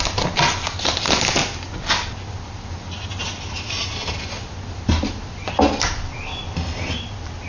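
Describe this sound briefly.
Thin wooden frame mouldings handled on a workbench.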